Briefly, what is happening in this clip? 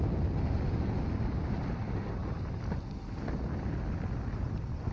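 Wind rushing over the microphone on a fast bicycle descent.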